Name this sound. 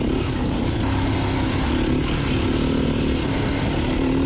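dirt bike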